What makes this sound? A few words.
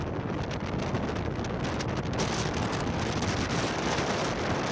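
wind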